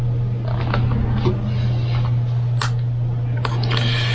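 Small scattered clicks and taps of hands working on an opened MacBook Air, with one sharper click about three seconds in and a brief rustle near the end, over a steady low hum.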